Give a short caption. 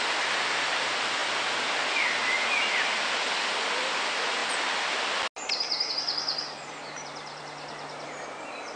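Steady, even outdoor background noise with a few faint bird chirps.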